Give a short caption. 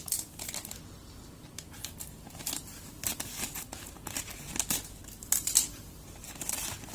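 Clear plastic packaging crinkling and rustling while a toy launcher and its plastic ripcord are unwrapped and handled, with scattered clicks and taps.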